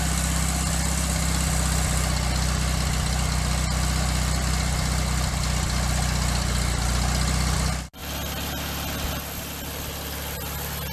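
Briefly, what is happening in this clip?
Air-cooled flat-four engine of a VW Beetle 1303 idling steadily.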